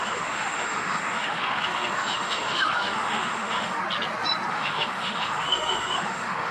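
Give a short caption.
Outdoor birdsong ambience.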